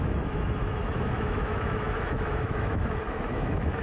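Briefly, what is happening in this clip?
Cyrusher XF900 fat-tyre electric bike running at around 25 mph on throttle alone: wind buffeting the microphone over a steady hum from the 750 W Bafang motor and the fat tyres rolling on pavement.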